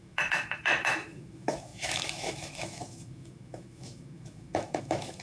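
Plastic measuring spoon knocking against a small white bowl while cocoa powder is measured out: a quick cluster of clicks with a slight ring about half a second in, a brief soft scraping of powder, then two more knocks near the end.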